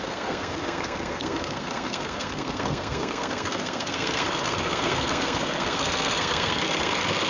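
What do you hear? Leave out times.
Small Mercury four-stroke outboard motor running steadily, pushing a canoe across the water, heard up close with a constant hiss of water and air.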